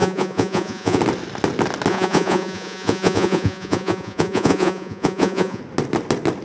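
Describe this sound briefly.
Aerial fireworks bursting in quick, unbroken succession: a steady stream of bangs and crackles through the whole stretch.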